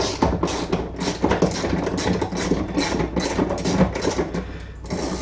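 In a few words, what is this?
ratchet wrench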